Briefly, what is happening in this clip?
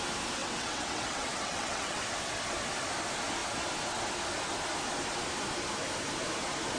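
Garden hose spray nozzle blasting water at close range onto a screen-printing screen's mesh, washing out the unexposed emulsion to open the stencil. A loud, steady hiss of spray.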